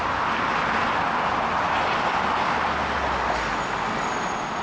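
Steady traffic and road noise, an even rushing with no breaks, with a faint low hum rising briefly in the middle.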